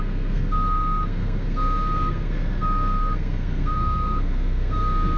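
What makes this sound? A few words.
backup alarm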